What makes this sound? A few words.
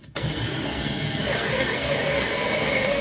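cordless drill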